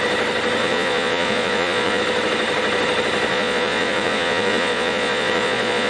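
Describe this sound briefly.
Old metal lathe running steadily with a constant whine, turning the register rebate on the outside edge of a steel chuck backing plate.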